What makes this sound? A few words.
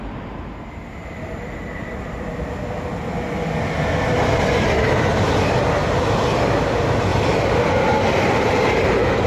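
electric train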